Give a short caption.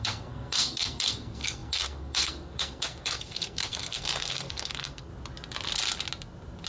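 Hands handling plastic merchandise packaging, cellophane wrappers and a clear plastic bag, crinkling.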